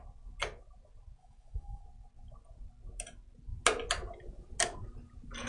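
Plastic thread feed roller covers on a Melco EMT16X embroidery machine clicking as they are rocked and snapped into place. A few faint, sharp clicks spread through, some coming in quick pairs.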